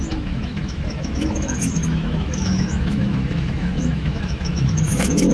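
Steady low rumble of road traffic, rising near the end, with short high chirps scattered through it.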